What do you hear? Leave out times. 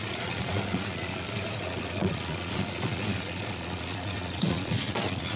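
Small screws being driven back into a laptop's plastic bottom case with a hand screwdriver: scattered clicks and taps of the screwdriver tip and screws against the case.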